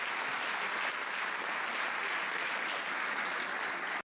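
A large audience applauding loudly: dense clapping that cuts off abruptly near the end.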